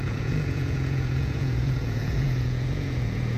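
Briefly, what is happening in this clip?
BMW S1000R motorcycle's inline-four engine.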